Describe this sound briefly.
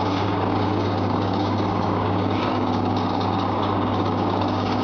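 Commercial double-drum meat shredder running steadily: a constant loud motor hum with a dense mechanical drone from its counter-rotating drums, and a few faint ticks.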